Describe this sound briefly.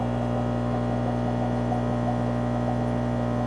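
Aquarium air pump humming steadily at mains frequency, with faint irregular ticking over the hum.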